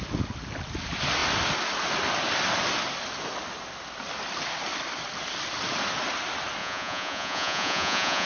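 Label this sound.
ocean waves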